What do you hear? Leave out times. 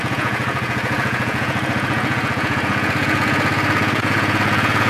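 Royal Enfield Bullet's single-cylinder engine running under way, with a steady stream of exhaust beats.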